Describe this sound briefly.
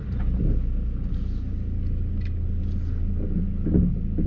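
Car engine running, heard from inside the cabin as a steady low rumble.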